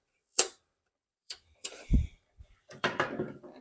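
Scattered sharp clicks with a dull knock about halfway through, then a flurry of light clicks, as hands handle and work the carburetor linkage and air filter base of a Honda GCV160 mower engine.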